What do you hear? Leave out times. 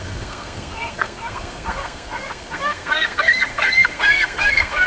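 A flock of waterbirds calling.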